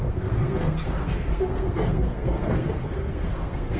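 Inside a moving SEPTA Regional Rail electric commuter car: a steady low rumble of the train running along the track, with a few faint knocks and rattles.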